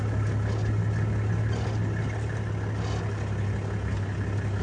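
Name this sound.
vehicle engine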